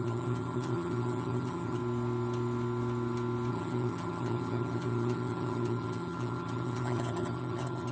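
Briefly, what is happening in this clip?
Old milling machine's electric motor running with a steady hum while a 1/4-inch masonry spade bit drills through the bottom of a ceramic bowl.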